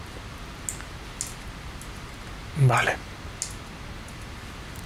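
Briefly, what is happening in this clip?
A few faint, irregularly spaced clicks from a computer keyboard and mouse while code is being edited.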